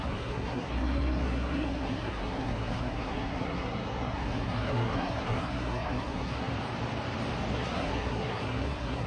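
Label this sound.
background noise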